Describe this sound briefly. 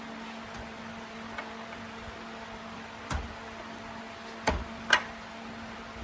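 Steady electric hum with a few sharp knocks and taps as the bamboo workpiece on the wood lathe is handled.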